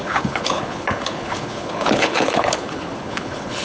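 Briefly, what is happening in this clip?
Tape runner and cardstock being handled: scattered light clicks of paper.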